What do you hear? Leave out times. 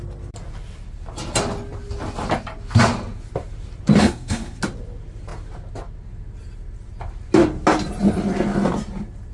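Metal clanks and knocks from a wood stove's lid and lid rings being handled, a handful of sharp separate strikes.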